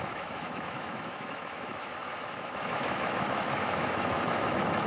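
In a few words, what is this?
tractor engine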